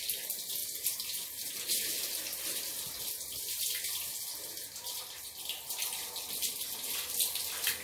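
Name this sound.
water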